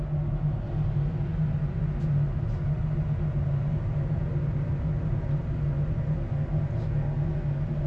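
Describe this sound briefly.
Steady drone of a lab ventilation fan, with a few faint clicks from glassware and metal being handled.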